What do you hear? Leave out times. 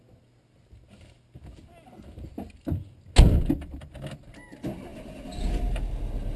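Clicks and jangling keys.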